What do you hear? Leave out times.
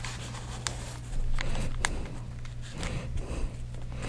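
Soft handling noise of over-ear headphones being pulled on and adjusted, with rustling and a few light clicks, over a steady low hum.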